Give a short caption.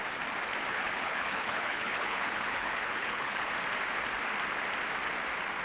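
Large lecture audience applauding.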